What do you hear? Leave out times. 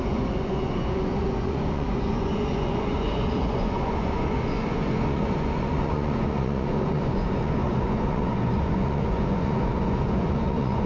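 Singapore MRT train running between stations, heard from inside the carriage: a steady rumble of wheels on rail with a faint whine holding at one pitch.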